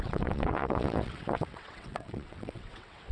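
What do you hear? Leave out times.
Wind buffeting the microphone in irregular loud gusts, over a steady wash of sea water.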